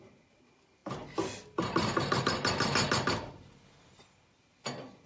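Wooden spoon stirring soup in an enamel pot: a short scrape about half a second in, then about a second and a half of quick, even knocks against the pot, and two short taps near the end.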